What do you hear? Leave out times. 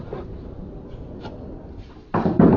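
A thin plywood strip being handled against a plywood boat seat.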